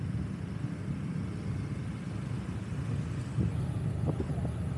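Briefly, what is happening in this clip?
Motorcycle ridden at low speed in city traffic.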